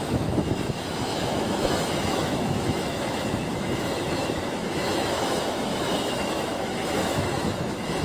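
KA Ranggajati passenger train's coaches rolling past close by: a steady, loud rumble and rattle of steel wheels on the rails.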